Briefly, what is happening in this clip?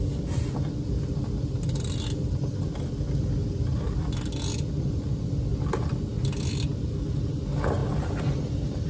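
Socket ratchet clicking in short runs as a differential plug with a fresh crush washer is run in and snugged tight by hand, with scattered metal clicks and taps over a steady low background hum.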